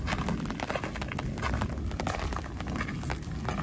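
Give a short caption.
Footsteps crunching on a gravel trail, with many short irregular crunches and clicks, over a steady low rumble.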